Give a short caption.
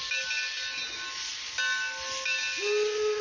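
1873 steam locomotive Torch Lake starting away.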